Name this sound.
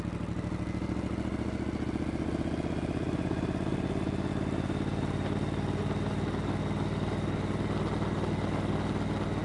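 motorcycle engine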